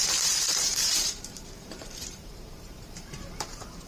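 Crinkling and tearing of plastic shrink wrap being pulled off a 4K Blu-ray case, stopping after about a second. A few faint clicks of the plastic case being handled follow.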